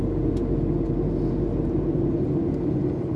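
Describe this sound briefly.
Steady cabin noise of a Ryanair Boeing 737 on descent, heard from a window seat beside the wing engine: the even rumble and hiss of the jet engines and airflow.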